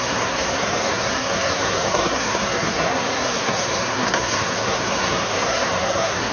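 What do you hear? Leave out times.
Shallow river running over stones.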